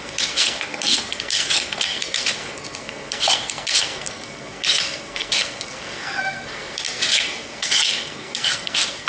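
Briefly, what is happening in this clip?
A Y-shaped vegetable peeler scraping the skin off taro corms in short quick strokes, with clicks and knocks against a stainless steel bowl.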